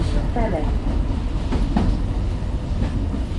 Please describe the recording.
interior train underground subway metro overground several stations
interior, overground, field-recording, underground, subway, light-rail, arrives